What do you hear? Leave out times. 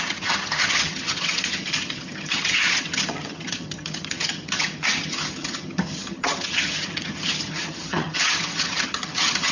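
Parchment baking paper rustling and crinkling as it is pulled from its box and cut with scissors into squares. The crisp paper noise comes in uneven bursts, with sharp snips of the blades.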